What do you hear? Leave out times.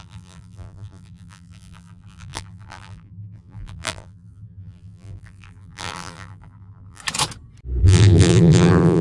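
Plastic cassette tape cases clicking and rattling as they are pulled from the drawers of a wood-grain cassette storage box.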